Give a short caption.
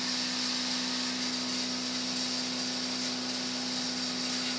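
Belt-driven spice grinding machine (pulverizer) running steadily under its electric motor: a loud, constant drone with a high hiss over it.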